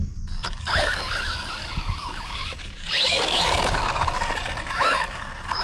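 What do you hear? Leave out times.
Brushless motor and gear drivetrain of a 1/16-scale HBX 16889A Pro RC truck whining in repeated bursts as the throttle is worked, the pitch rising and falling with each burst and carrying gear chatter.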